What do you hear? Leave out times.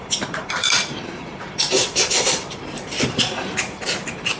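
Eating from a porcelain bowl with chopsticks: irregular clicks and scrapes of the chopsticks against the bowl, with chewing and slurping.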